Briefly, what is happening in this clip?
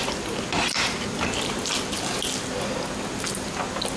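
Close-miked eating by hand: chewing and wet mouth smacks on rice and fish curry, with irregular sharp clicks and the squish of fingers working rice on a steel plate.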